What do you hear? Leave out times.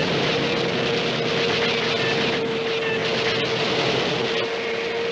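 Film action soundtrack: heavy, continuous gunfire from rifles, pistols and a machine gun, over a steady droning tone held nearly throughout.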